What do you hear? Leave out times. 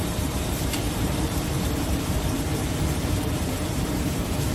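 Steady rushing wind and sea noise aboard a ship at sea, heaviest in the low rumble, with a faint steady hum underneath.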